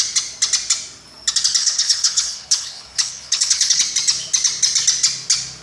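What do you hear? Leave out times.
Eurasian tree sparrow giving its fast, rolling 'fighting' (tarung) chatter.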